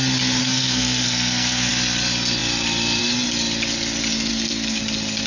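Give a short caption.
Soft-wash spraying onto a tile roof: a steady hiss of spray and running water over the hum of the sprayer's pump.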